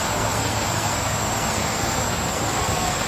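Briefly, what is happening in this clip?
Steady outdoor background noise with no distinct events: a constant thin high insect-like whine over a low steady hum.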